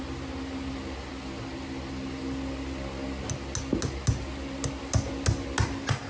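Farrier's hammer tapping the nails of a newly set horseshoe at the hoof wall: about ten light, sharp metal taps, roughly three a second, starting about halfway in and growing louder, over a steady low hum.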